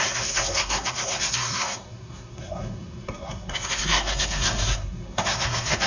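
Paintbrush scrubbing across a cotton tea towel in three spells of quick back-and-forth strokes, working a thin diluted yellow glaze over dry paint.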